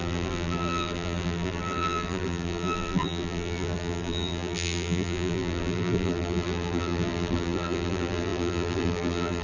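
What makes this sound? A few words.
land train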